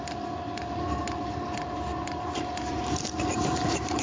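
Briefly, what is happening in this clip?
Chinese diesel air heater starting up: a steady whine from its fan motor.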